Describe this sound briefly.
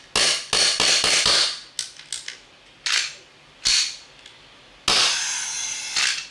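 WE Glock 19 gas-blowback airsoft pistol firing about a dozen shots at uneven spacing.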